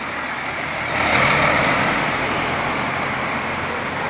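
Street traffic: a vehicle passing close by, its noise swelling about a second in and slowly fading, with a low engine hum underneath.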